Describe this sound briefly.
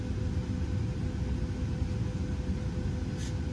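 Cabin noise of a Boeing 737-700 taxiing: a steady low rumble from the engines at idle.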